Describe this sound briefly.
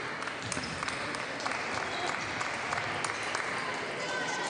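Table tennis rallies: the ball clicking sharply off paddles and the table in quick, irregular succession, over a steady murmur of voices in a large sports hall.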